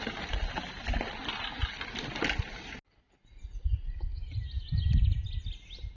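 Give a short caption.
Mountain bike tyres rolling over a rocky dirt trail, with many sharp clicks and rattles from the bikes.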